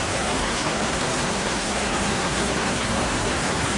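Heavy tropical-storm rain and floodwater rushing across a road, a steady even hiss that does not change.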